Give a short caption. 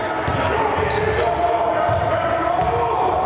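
Basketball gym game sound: a basketball bouncing on the hardwood court amid indistinct voices echoing in the large hall. The sound breaks off abruptly a few times where the footage is cut.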